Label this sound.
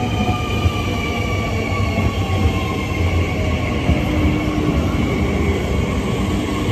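electric train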